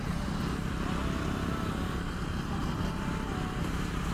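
Motorcycle engine running steadily under way, with a constant rush of wind and road noise.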